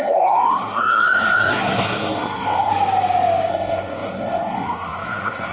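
Fire truck siren wailing: one slow rise in pitch over about two seconds, a slower fall, then a rise again near the end.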